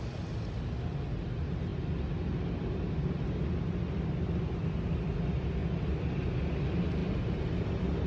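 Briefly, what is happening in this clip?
Automatic tunnel car wash machinery (Motor City Wash Works and McNeil equipment) running, heard from inside the car.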